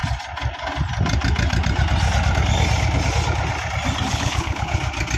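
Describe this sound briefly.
Massey Ferguson tractor's diesel engine running steadily under load as it pulls a tine cultivator through the soil.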